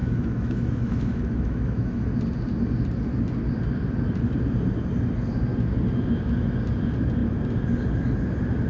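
Cabin running noise of a 700 series Shinkansen at speed: a steady low rumble with a faint steady whine above it.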